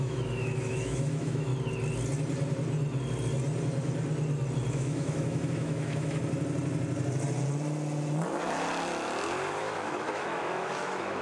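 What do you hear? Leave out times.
Vortech-supercharged Hemi V8 of a Dodge Challenger idling with a steady low rumble while staged.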